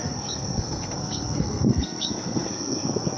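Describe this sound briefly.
Late-summer chorus of crickets in the marsh grass, a steady high trill.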